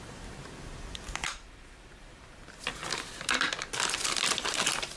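Plastic wrapping crinkling and a plastic toy cart being handled, with a sharp click about one and a half seconds in and a run of crackling handling noise in the second half.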